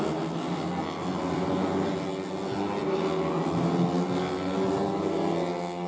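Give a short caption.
Several 150cc four-stroke underbone race motorcycles running hard, their overlapping engine notes rising and falling in pitch.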